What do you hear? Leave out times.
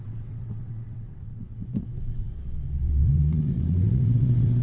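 Car engine and road rumble heard from inside the cabin.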